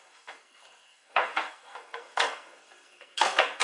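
Hard plastic clicking and knocking as the rain-channel pieces of a Slingline top on a Polaris Slingshot are handled and folded: a string of short sharp clicks, with a quick cluster of louder knocks near the end.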